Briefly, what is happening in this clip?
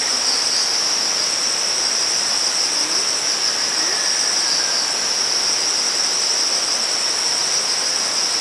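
Insects chirring steadily in a high tone.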